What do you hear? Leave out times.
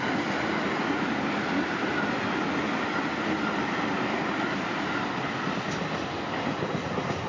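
A freight train passing over a level crossing, its wheels clacking over the rail joints.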